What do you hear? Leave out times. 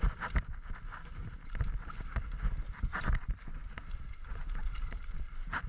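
Mountain bike riding fast down a rough dirt trail: wind buffeting the camera microphone as a heavy low rumble, with a steady stream of rattles and knocks from the bike over roots and rocks.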